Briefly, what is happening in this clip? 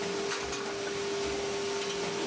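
Automated catheter funnel assembly machine running.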